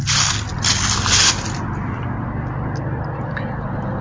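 A steady low hum of traffic from the nearby highway bridge. For the first two seconds it lies under a rustling hiss, which then stops.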